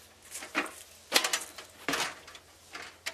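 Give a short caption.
Camping gear being lifted out of a car trunk: a run of knocks, clunks and rustles as a case and bags are handled.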